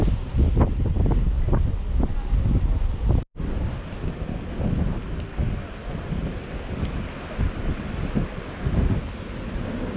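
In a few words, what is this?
wind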